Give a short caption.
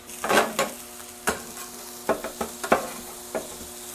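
Metal griddle spatulas scraping and clacking on a steel flattop as diced onions are chopped and pushed around.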